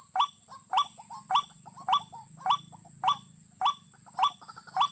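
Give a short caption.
Watercock calling.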